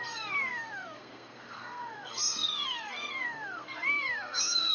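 Young kittens mewing: a string of high cries that rise and fall in pitch, some overlapping one another, the loudest about halfway through and near the end.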